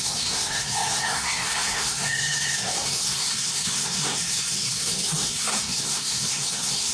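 Kitchen knife scraping steadily over chicken skin in a plastic basin, a run of quick even strokes.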